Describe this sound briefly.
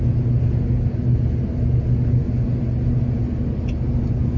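Steady low hum of a boat's engine running at a constant speed.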